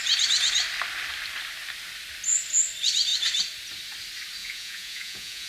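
Brown-eared bulbul calling twice, about two and a half seconds apart: each phrase is a pair of short high notes followed by a quick run of chattering notes.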